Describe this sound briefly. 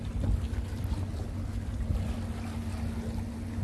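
Wind buffeting the microphone at the seaside, a low rumble.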